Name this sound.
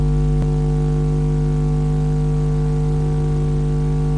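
electrical hum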